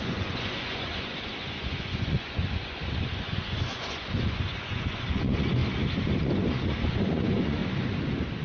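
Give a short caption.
Dense, even rushing of a huge flock of shorebirds swirling past a sea kayak low over the water, wings and calls blending into one sound.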